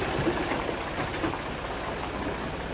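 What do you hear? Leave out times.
Ford farm tractor's engine running as it pulls a loaded passenger wagon past and away, the sound steadily fading.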